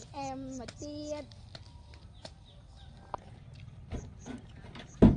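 A girl's voice speaking briefly at the start, then a few soft clicks and knocks, and a loud, deep thump about four and a half seconds in.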